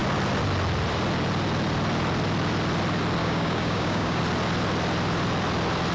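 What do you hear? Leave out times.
Motorcycle engine running at a steady cruise under loud wind noise on a GoPro microphone.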